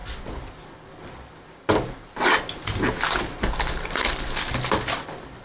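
A cardboard box of trading cards being opened: its lid and seal scraped and torn, and the foil wrapping inside crinkling, in a dense run of scratchy rustling from about one and a half seconds in. There is a dull knock at the very start as a box is set down on the table.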